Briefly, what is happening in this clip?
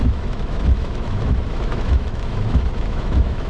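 Heavy rain falling on a car's roof and windshield, heard from inside the cabin: a dense, steady patter over a heavy low rumble.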